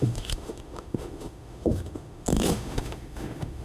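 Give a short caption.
Hook-and-loop (Velcro) fastener pieces being handled while a BedRug truck bed liner's foam-backed sidewall is pressed into place: a handful of short sharp rips and snaps as protective backing tabs are peeled and the fastener grips.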